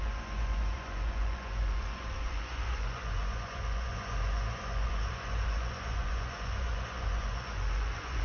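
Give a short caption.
A motorboat's engine running steadily under way, heard from the helm behind the windshield.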